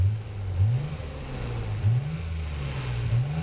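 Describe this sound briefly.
Nissan R32 GT-R's RB26DETT twin-turbo straight-six idling.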